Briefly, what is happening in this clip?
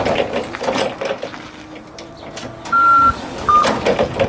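Clark TM15S 24V electric forklift at work.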